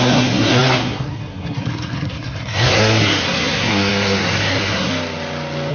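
Monster truck engine revving hard as the truck drives and turns on a dirt track. The revs ease off about a second in, climb again sharply around two and a half seconds in and hold, then drop back a little near the end.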